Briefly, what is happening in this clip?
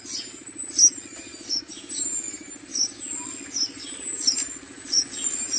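Bulbul nestlings begging.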